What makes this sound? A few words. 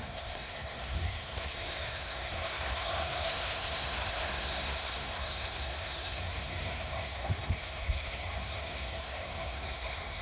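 hose spray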